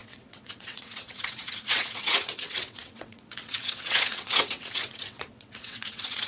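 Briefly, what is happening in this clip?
Foil trading-card pack wrappers crinkling and being torn open, in irregular rustles throughout.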